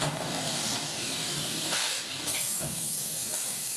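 Automatic premade-pouch packing machine running, its pneumatic cylinders giving a steady hiss of air. Sharp clacks come near the start and about two seconds in, with a short, brighter burst of air hiss just after the second.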